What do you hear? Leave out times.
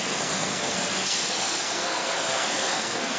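Rotary rinsing and filling machine of an automatic PET water bottling line running, with a steady hiss of water spraying into and out of the bottles.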